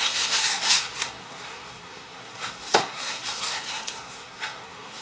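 Chef's knife slicing through a log of folded, sugared puff pastry on parchment paper over a hard countertop: faint, short cutting strokes in two runs, one at the start and another about three seconds in.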